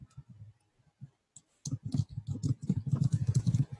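Typing on a computer keyboard: a few scattered keystrokes, then a quick run of keystrokes for about two seconds in the second half as a short phrase is typed.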